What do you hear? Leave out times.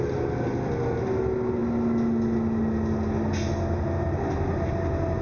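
Cabin sound of a dieselized New Flyer C40LF city bus under way: its Detroit Diesel Series 50 engine running, with a whine that rises and falls in pitch as the bus speeds up and slows. A few brief rattles come from the interior.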